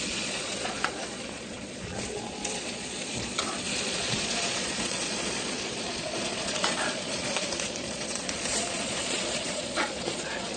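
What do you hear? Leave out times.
Metal spoon scooping and spreading chunky tomato sauce over roasted eggplant and peppers in a glass baking dish: a wet, crackling hiss with a few sharp clicks of the spoon.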